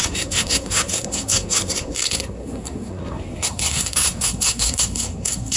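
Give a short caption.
Kitchen knife slicing through a peeled, firm green Indian mango over a bamboo cutting board: crisp cutting and scraping, with a string of small clicks and taps as the blade and falling wedges meet the board.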